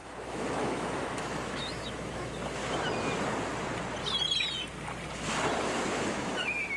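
Sea waves washing ashore in slow surges every two to three seconds, with a few short high chirps over them.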